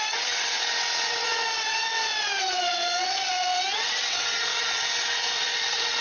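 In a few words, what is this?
router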